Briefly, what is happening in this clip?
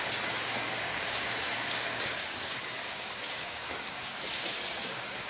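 Damark shrink-wrap sealer and shrink tunnel running, a steady hum with rushing air noise.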